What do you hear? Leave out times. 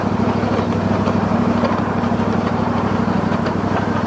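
Miniature railroad train's engine running steadily, a constant low drone.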